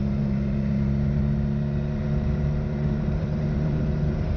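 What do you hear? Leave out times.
Motorcycle engine running at a steady cruising speed with road and wind noise.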